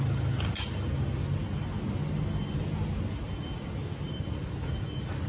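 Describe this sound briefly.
Low, steady rumble of background noise.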